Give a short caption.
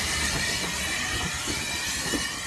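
Steam tank locomotive and its coaches running slowly into a station platform, growing steadily louder as they approach.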